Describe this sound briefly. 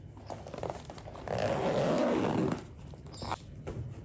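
Packing a child's insulated lunch bag.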